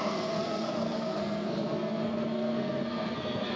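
Test Track ride vehicle running up the hill-climb incline: a steady mechanical hum and rumble with a held low tone.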